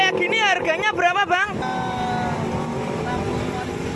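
Brief talking, then a motor vehicle engine running steadily in passing traffic.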